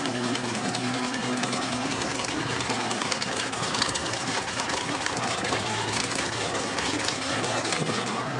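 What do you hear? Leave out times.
Crawler bulldozer's diesel engine running steadily at low speed, with a constant heavy hum that shifts slightly in pitch a couple of times.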